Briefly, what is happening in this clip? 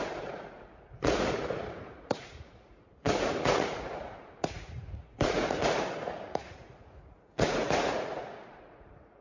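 DC consumer firework cake firing its shots.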